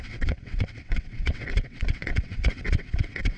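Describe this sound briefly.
A runner's footsteps on a dirt forest trail, heard from a camera carried by the runner.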